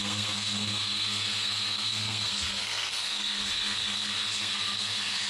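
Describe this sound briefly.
Electric angle grinder running steadily with a high whine, its abrasive disc grinding body filler and paint off the steel of a car's inner wheel arch and chassis rail, throwing sparks.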